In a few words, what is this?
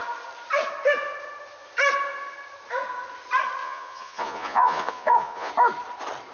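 dog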